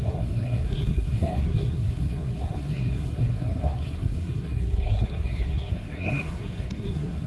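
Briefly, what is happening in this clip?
A steady low rumble.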